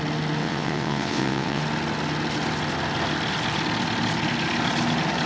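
Super 8 film projector running: a steady motor hum with a whir over it.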